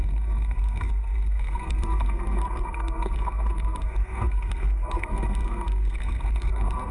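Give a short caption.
Loud, steady low rumble of wind buffeting an action camera's microphone on a fast mountain-bike descent, mixed with the rattle of the bike and its tyres on a dry dirt trail.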